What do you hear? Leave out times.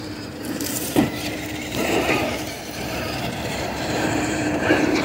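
Axial SCX6 Honcho radio-controlled rock crawler driving slowly.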